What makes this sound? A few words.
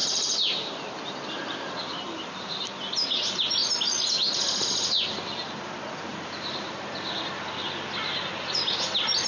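songbird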